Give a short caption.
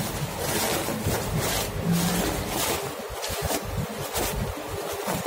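Light silky dress fabric rustling in short, irregular swishes as it is handled and turned right side out.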